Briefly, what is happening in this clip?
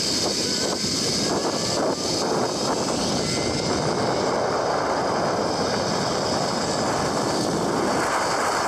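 Zip-line pulley running along a steel cable.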